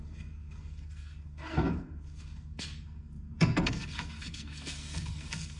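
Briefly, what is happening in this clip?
Metal trays being slid onto the shelf rack of a Harvest Right freeze dryer.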